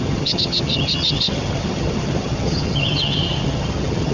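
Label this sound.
animal calls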